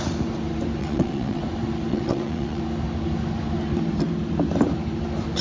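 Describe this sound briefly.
Golf balls being struck at a driving range.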